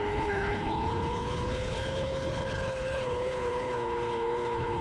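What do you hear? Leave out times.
Onboard sound of a winged 600 micro sprint car's 600cc motorcycle engine running hard around a dirt oval.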